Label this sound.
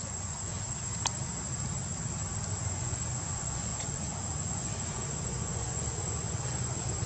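insects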